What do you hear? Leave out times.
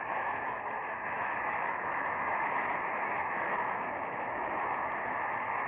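Steady AM radio static hiss from the small speaker of a Sangean portable radio tuned to the AM band, with no programme audio coming through.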